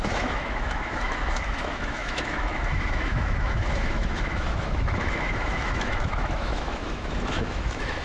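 Electric mountain bike riding over a loose sandy track: steady tyre rolling noise and low rumble, with scattered clicks and rattles from the bike and a faint steady high whine from the motor.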